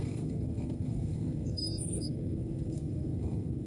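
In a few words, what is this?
engine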